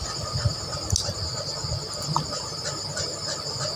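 Insects chirping steadily and shrilly in the background, with a single sharp click about a second in and faint rustling as fabric is handled.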